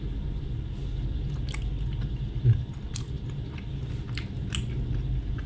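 A man chewing a mouthful of soft bread (roti gambung), with scattered small mouth clicks over a steady low hum. A short thump about two and a half seconds in.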